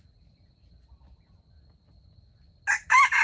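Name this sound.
rooster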